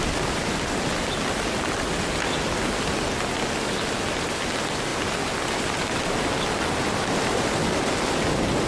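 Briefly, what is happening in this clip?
Steady rain falling.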